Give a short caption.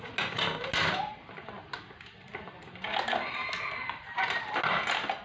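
Knocks and clatter of hardware being handled on a glass tabletop: a wooden box holding a circuit board and a small transformer is set down, and wires with alligator clips are moved about. There are several separate sharp knocks rather than a steady sound.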